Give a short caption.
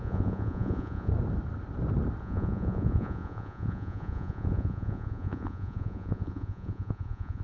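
BMW GS Adventure motorcycle engine running steadily at low speed on a rough dirt track, with frequent knocks and rattles from the bumps and wind buffeting the microphone.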